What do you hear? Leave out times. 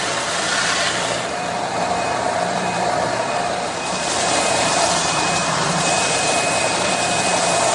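Ridgid benchtop belt sander running with a 40-grit belt, with a dust-collection vacuum running on its port.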